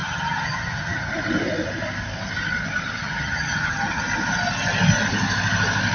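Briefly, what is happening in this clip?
Same orchard tractor's 90 hp diesel engine running steadily while it drives a rear rotary tiller through the soil.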